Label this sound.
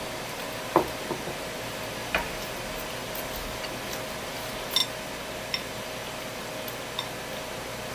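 tableware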